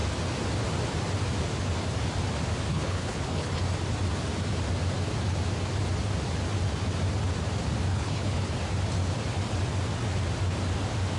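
Steady, even rushing noise with a low hum underneath, unchanging throughout.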